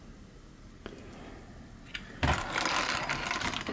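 Kyosho MP10 1/8 buggy being handled and turned over by hand: a rapid rattling clatter of its chassis, suspension and drivetrain parts starts a little past halfway and lasts about a second and a half.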